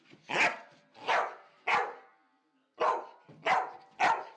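Dog barking six times, in two runs of three with a pause of about a second between them.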